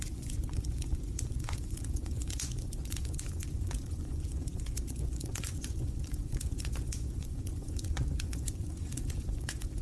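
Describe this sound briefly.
Wood campfire crackling: a constant scatter of small snaps and ticks over a low steady rumble, with a few louder pops.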